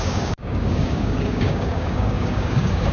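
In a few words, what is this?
wind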